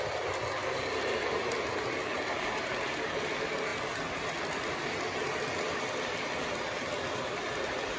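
O gauge model passenger cars rolling past on three-rail track, with a steady rumble and clatter from their metal wheels.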